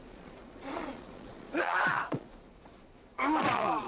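Men grunting and gasping in a hand-to-hand fight, a short grunt about every second, with a loud strained cry and a sharp thwack of a blow about halfway through and another loud cry near the end.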